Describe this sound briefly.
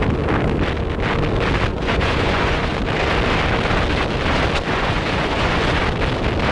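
Wind buffeting the microphone in gusts over the steady rush of a motorboat running at speed on the water, its engine a faint steady hum underneath.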